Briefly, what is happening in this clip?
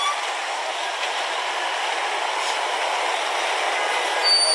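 Steady street noise of a jammed highway with trucks and buses, thin-sounding with little low end.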